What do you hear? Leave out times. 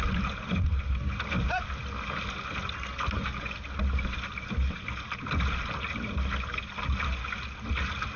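Water sloshing and splashing against the metal hull of an aluminum canoe as it is paddled along.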